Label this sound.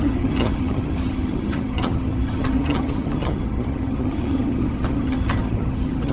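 garbage truck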